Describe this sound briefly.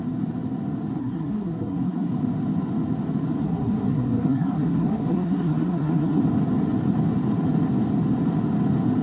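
Air fryer running: a steady fan whirr with a faint hum, fading in and growing steadily louder.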